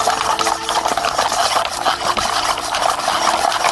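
Fly line being wound off a fly reel onto a hand-cranked plastic Omnispool Switchbox spool, with a fast, uneven run of small clicks from the turning reel and spool.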